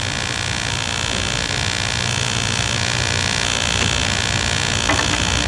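Steady electrical hum with an even hiss underneath and no distinct handling sounds; a faint short click about four and a half seconds in.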